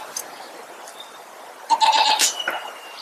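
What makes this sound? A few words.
sheep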